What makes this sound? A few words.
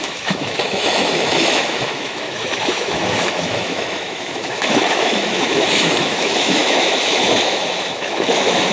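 elephant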